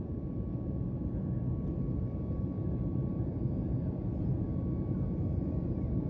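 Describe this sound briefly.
Jet airliner engines heard inside the cabin during the climb after takeoff.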